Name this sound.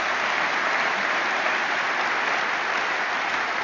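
audience applause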